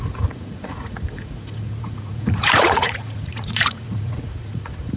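Water splashing as a hand releases a small bass into the lake: one loud splash about two and a half seconds in, then a shorter one about a second later.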